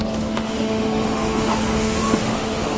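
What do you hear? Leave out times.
Road traffic at an intersection: a steady rush of vehicles on the road, with a constant low hum under it.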